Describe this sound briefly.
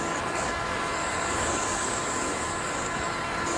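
Rush of airflow and a high motor whine recorded on board an RC model plane in flight.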